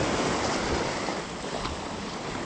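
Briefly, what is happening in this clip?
Small sea waves washing and breaking on the shore.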